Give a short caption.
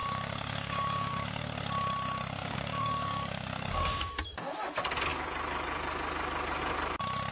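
Tractor-style engine running steadily.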